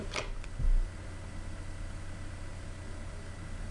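A few quick snaps and clicks of tarot cards being handled in the first half second, then a steady low hum with a soft hiss.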